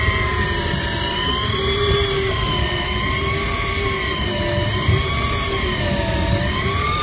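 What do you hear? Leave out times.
Electric deep-drop fishing reel's motor whining as it winds line up from depth.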